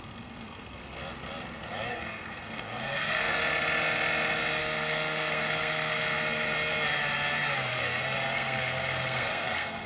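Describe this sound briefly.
Engine-driven handheld power saw, likely cutting the tower's steel.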